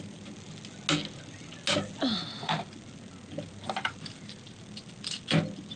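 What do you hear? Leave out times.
Irwin Quick-Grip one-handed bar clamps being set and tightened: irregular sharp clicks and knocks from the clamp triggers ratcheting and the plastic jaws and bars striking the wood, with long quiet gaps between.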